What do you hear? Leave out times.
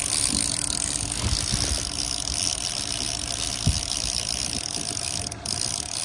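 Fishing reel being cranked in steadily, a continuous fast mechanical ratcheting whir, with a boat motor running underneath.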